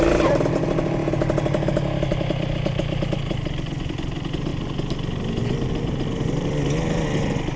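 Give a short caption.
Two-stroke dirt bike engines revving as the bikes climb a dirt trail, the revs rising and falling with the throttle.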